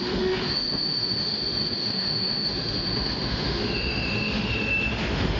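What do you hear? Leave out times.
Freight train rolling, heard from aboard a car: a steady rumble of wheels on rail with long, high-pitched wheel squeals.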